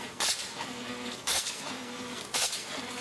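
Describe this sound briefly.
Automatic welded wire mesh machine cycling.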